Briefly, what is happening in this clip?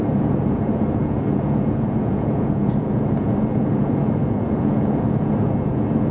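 Cabin noise inside an Airbus A340-300 airliner in flight: the steady roar of its CFM56 turbofan engines and the rush of air past the fuselage, heard from a window seat.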